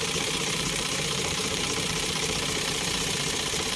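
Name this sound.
diesel engine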